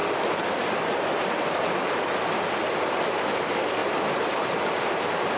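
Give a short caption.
Shallow river water rushing and gurgling over and around mossy stones, a steady even rush of flowing water with a small cascade spilling over a boulder.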